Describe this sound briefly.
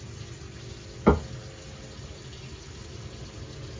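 Kitchen tap running into a stainless steel sink while fresh herbs are rinsed under it, with scattered light knocks and clatter.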